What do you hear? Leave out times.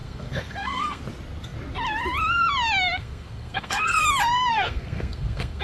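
Newborn kittens mewing.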